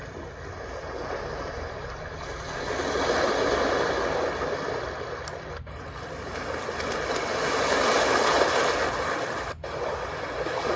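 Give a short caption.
Magicteam white-noise sound machine playing a series of its built-in nature-sound tracks.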